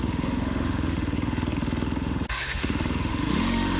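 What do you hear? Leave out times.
Four-stroke single-cylinder dirt bike engine under way, its pitch rising and falling again and again as the throttle is opened and closed.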